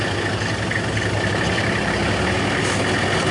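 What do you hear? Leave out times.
Vehicle engine idling: a faint, low, steady hum.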